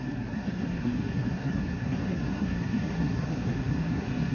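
Dreo ChefMaker combi air fryer running while it cooks: a steady whirring hum from its fans with a low drone underneath, not very loud.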